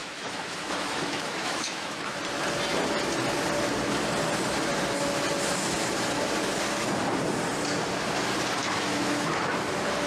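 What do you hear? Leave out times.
Broken concrete and masonry falling and clattering without a break, with many sharp knocks, as the high-reach attachment of a Liebherr R 950 Demolition excavator tears into a multi-storey building. A faint steady hum from the machine comes and goes underneath.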